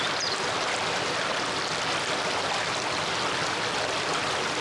Lithuania, sitting on the tube
theres a tube under the road